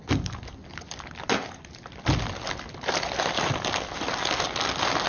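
Heavy plastic MRE outer bag crinkling as it is handled and its contents are pulled out. There is a sharp snap about one and a half seconds in.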